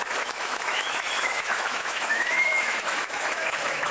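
A roomful of people applauding, steady clapping with a few high calls or whoops rising over it.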